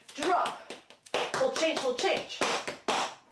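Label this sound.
tap shoes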